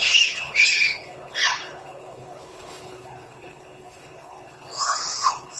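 Macaque squeals: three short, loud, high-pitched calls in quick succession in the first two seconds, the third sliding down in pitch, then another short cluster of calls near the end.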